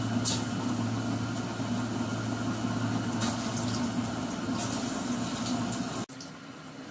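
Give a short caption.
A metal spoon clinks and scrapes against a cooking pot and a bowl as food is dished out, with scattered sharp knocks over a steady low hum.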